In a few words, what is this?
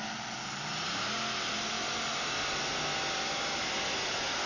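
pulling tractor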